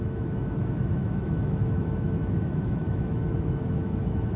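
Jet airliner cabin noise in flight, heard from a window seat over the wing: a steady rushing rumble with a low and a higher steady whine from the turbofan engines.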